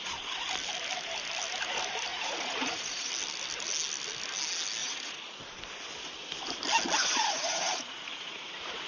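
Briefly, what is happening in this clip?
Okuma Stratus-V spinning reel cranked in uneven bursts as a twitching jig is worked back, over the steady rush of a flowing river.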